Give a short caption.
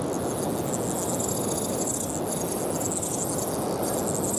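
Spinning reel cranked steadily to bring in a hooked fish, a continuous dry rattling of the turning reel, over the steady wash of surf.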